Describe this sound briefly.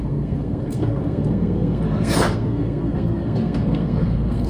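Close-up wet eating sounds: chewing and lip smacking as dal and rice are eaten by hand, with fingers squishing the rice and dal together on the plate.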